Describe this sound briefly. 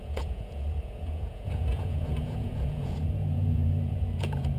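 Pencil scratching on paper while a crook knife's blade is traced, over a low steady hum.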